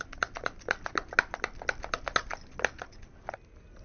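A spoon beating thick flour jalebi batter in a bowl, rapid even strokes at about six a second that clack against the bowl. The batter has rested and is being beaten again before frying. The beating stops about three and a half seconds in.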